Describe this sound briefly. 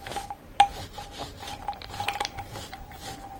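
Damp foam roller loaded with silver gouache rolled back and forth over paper: a faint, soft rubbing in repeated strokes.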